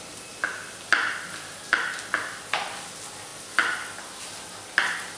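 Kitchen knife slicing vegetables on a cutting board: a sharp knock with each stroke, about ten in a loose, uneven rhythm, roughly two a second.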